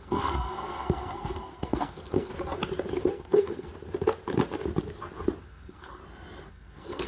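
A small electric hot plate and its cardboard packaging being handled as the hot plate is lifted out of the box: a string of irregular light knocks and taps with some rustling, with a short lull near the end.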